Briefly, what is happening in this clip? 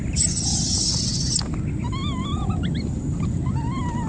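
Baby monkeys giving short, soft arched coo calls on and off, with two loud shrill screeches.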